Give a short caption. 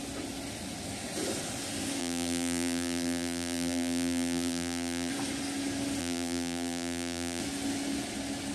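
Pieces of beef sizzling on the hot grate of a portable gas grill, a steady hiss, with tongs turning them now and then. A faint steady hum sits underneath.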